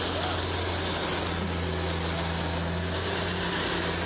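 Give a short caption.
Kubota combine harvester running steadily while cutting ripe rice: an unbroken low engine drone under the clatter of the machinery.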